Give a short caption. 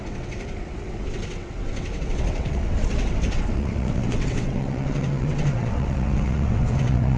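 Interior of a moving city bus: the low hum of the drivetrain and road noise, with occasional short clicks.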